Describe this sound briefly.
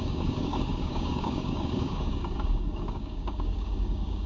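Searey amphibious seaplane's engine and pusher propeller running steadily, loud and close on a camera mounted on the airframe.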